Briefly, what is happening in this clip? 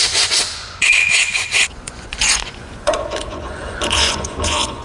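Short, repeated blasts of compressed air from a blow gun, clearing debris out of a freshly chased bolt hole.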